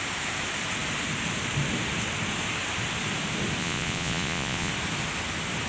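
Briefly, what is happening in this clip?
Steady rain pouring down, with low rolls of thunder rumbling through it several times.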